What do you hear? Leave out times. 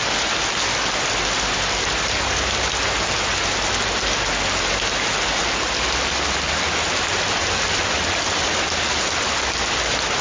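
Steady rain-like hiss with faint, scattered light ticks.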